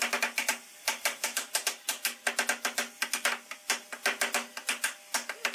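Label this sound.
tool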